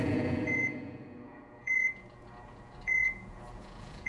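Medical patient monitor beeping steadily: one short high tone about every 1.2 seconds, like a slow heartbeat.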